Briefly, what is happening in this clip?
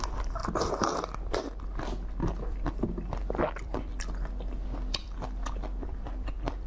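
Close-miked eating sounds: soft biting and wet chewing of orange heart-shaped jelly.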